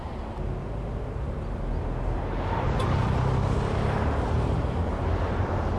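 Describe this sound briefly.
Car driving along a road: steady low engine and tyre rumble.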